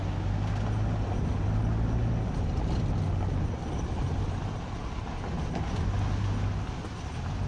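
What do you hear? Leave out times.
Vehicle driving on a gravel road, heard from inside the cab.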